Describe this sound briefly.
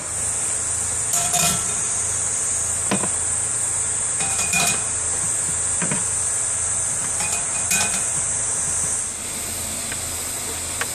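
Cooking gear handled on a countertop: sharp clicks and knocks scattered throughout, as a small rice cooker and a tin can are picked up and set down.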